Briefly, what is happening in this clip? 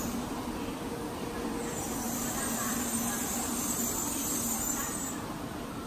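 Steady running noise of an N700A Shinkansen train: a constant rumble with a low, even hum and a hiss that fades and comes back.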